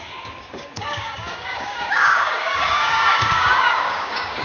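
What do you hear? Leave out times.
Indoor netball game: players calling out and spectators' voices echoing in a large sports hall, over sharp knocks of the ball bouncing and being caught.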